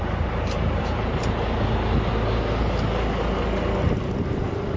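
Sportfishing boat's engines running, a steady low rumble.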